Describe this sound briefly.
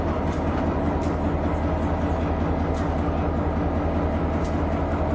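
EMD SD38 diesel-electric locomotive's engine running steadily at close range while the locomotive stands, with a few brief high-pitched ticks over it.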